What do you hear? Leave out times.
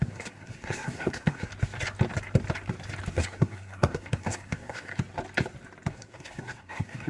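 A spoon stirring a thick mix of chocolate chips, peanut butter, butter, vanilla and powdered sugar in a bowl.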